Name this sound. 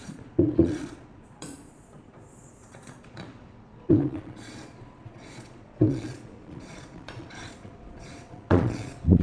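ratchet wrench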